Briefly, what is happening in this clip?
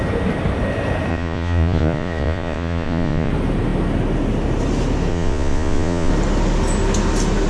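New York City subway train running on the rails: a steady, loud rumble of wheels and car noise.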